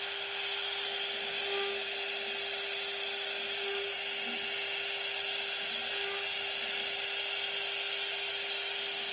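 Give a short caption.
CNC router spindle running at a steady whine while its bit routes curving grooves into a wooden panel, with the hiss of the cut and small shifts in pitch as the bit moves along the pattern.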